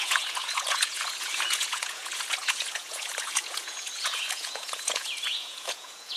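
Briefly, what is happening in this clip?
A dog wading through shallow river water and mud, with many small irregular splashes over steadily trickling water.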